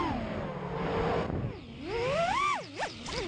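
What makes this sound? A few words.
drone motor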